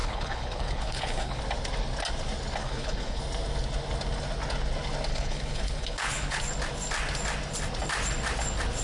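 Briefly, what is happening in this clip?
A car driving slowly on a dirt road, heard from inside the cabin.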